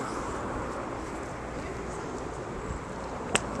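Steady outdoor background noise with no clear source, and a single sharp click about three and a half seconds in.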